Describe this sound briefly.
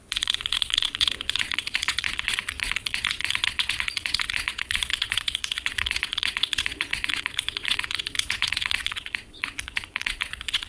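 Fast typing on a mechanical keyboard with HMX Snow Crash linear switches (PA66 nylon housings, POM stem bottoming out on the rails) in an aluminum-plate, gasket-mount SingaKBD Kohaku with GMK keycaps: a dense, steady stream of key clacks that breaks off briefly a few times.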